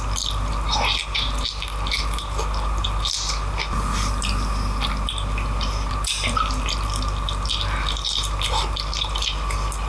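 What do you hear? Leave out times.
Close-miked chewing of soft, saucy beef tripe and oxtail eaten by hand: wet lip-smacking and squishing, with many short moist clicks. A steady low hum runs underneath.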